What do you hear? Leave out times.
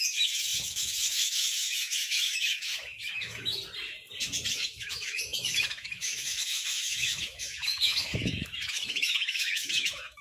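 A flock of budgerigars chattering and chirping nonstop, a dense high warbling of many birds at once, with occasional low thumps.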